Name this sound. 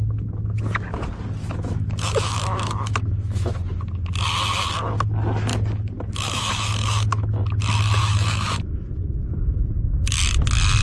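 ratchet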